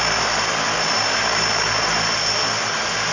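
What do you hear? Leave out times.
DHC-6 Twin Otter floatplane's turboprop engines running, a steady propeller roar under a high turbine whine.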